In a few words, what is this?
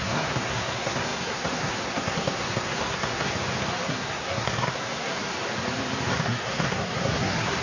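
motorcycle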